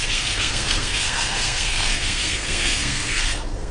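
A board duster rubbing chalk off a chalkboard in repeated scrubbing strokes, stopping just before the end.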